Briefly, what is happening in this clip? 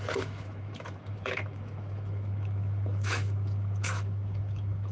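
A person chewing and biting something sour.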